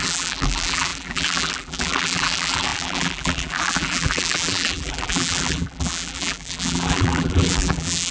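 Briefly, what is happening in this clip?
Paper banknotes rustling and crinkling as hands shuffle and spread a pile of rupee notes.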